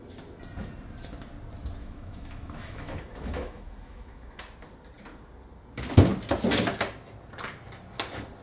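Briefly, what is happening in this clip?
Refrigerator being emptied by hand: plastic drawers and shelves sliding and knocking, and containers and food packs clattering as they are lifted out and set down, in uneven bursts of clicks and knocks.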